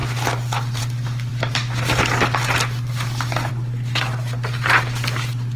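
Thin Bible pages being turned and rustled in a run of short, soft strokes, over a steady low electrical-type hum.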